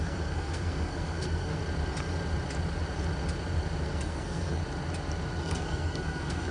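Parked diesel locomotives idling with a steady low rumble. Faint sharp ticks come every half to three-quarters of a second.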